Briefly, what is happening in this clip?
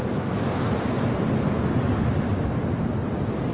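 Ocean surf washing and breaking around pier pilings below: a steady, loud rush of waves mixed with wind on the microphone.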